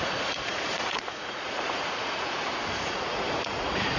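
Steady, fairly quiet hiss of wind on the microphone outdoors, with a few faint clicks.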